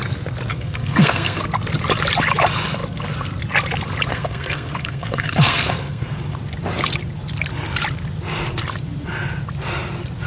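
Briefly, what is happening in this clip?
Wet splashing, dripping and squelching of muddy water, in scattered short bursts, as mud and water are stirred and scooped. A low steady hum runs underneath.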